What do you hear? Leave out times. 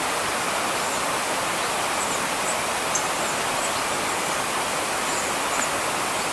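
Steady outdoor rural ambience: an even rushing hiss with faint, short, high chirps now and then.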